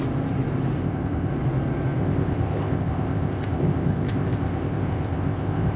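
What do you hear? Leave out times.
Steady low drone of a moving road vehicle's engine and tyres, heard from inside the cabin.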